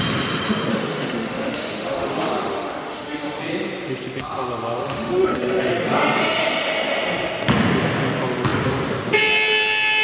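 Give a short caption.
Basketball bouncing on a sports-hall floor during play, with players' voices and several short high-pitched squeaks or tones, echoing in a large gym.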